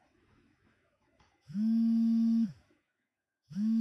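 Two loud buzzing tones of steady pitch: the first about a second long, the second shorter and cut off sharply.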